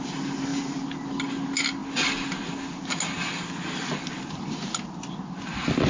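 Small metal engine parts being handled and fitted by hand: a few sharp, scattered clicks and taps, then a louder rustling clatter near the end.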